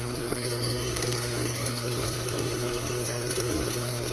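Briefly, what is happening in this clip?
Pool filter pump motor running with a steady electric hum and low drone, circulating water through the salt chlorinator.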